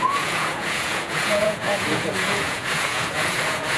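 Steady rhythmic scraping and rubbing, about two strokes a second, with faint short chirps or voices in the background.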